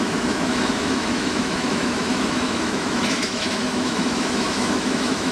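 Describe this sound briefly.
Homemade waste-oil burner, an old fire extinguisher bottle with a blower feeding air, running at a steady burn: a continuous rush of flame over a steady hum from the air blower.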